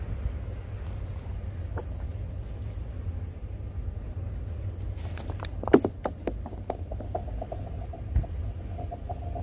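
A stone thrown onto thin river ice lands with a sharp crack about five and a half seconds in and skips several times, then rolls and slides across the ice sheet with a steady, pulsing ringing hum. Wind rumbles on the microphone throughout.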